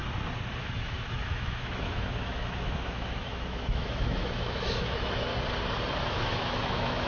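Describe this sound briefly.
Semi truck's diesel engine running steadily at idle, with no throttle, as the truck backs up in reverse. A couple of brief clicks sound over it.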